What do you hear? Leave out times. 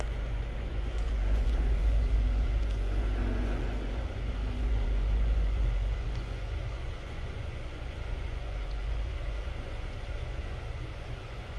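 A 1980s Hitachi lift.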